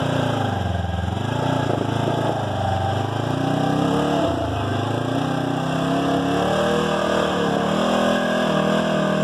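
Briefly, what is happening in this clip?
Polaris General 1000 side-by-side's engine revving up and dropping back again and again as it crawls over rock ledges, with a steady high whine underneath.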